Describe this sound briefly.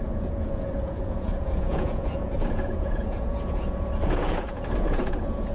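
Scania coach running down a mountain road, heard from inside the cab: a steady engine and drivetrain drone with a constant whine over deep road rumble.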